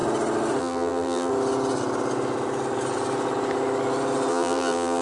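Motors and gear trains of RC rock crawlers whining steadily as the trucks crawl slowly over loose gravel, the pitch stepping up or down a couple of times as the throttle changes.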